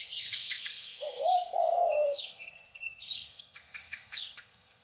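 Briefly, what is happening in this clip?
Birdsong.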